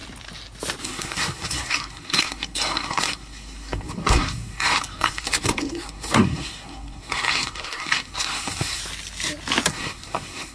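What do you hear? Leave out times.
Scattered clicks, knocks and rustles of someone handling things inside a vehicle cab, over a steady low hum.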